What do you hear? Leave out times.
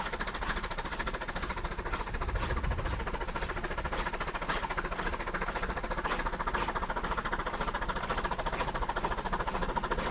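The R12 steam rotary snowplough, built in 1913 and formerly of the RhB, working through deep snow as it comes closer. Its steam exhaust beats rapidly over a steady mechanical din, and the sound grows steadily louder.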